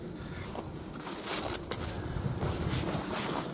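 Rustling and brushing of clothing as a wool poncho is pulled into place and adjusted, with a few short scuffs and soft clicks, busiest from about a second in.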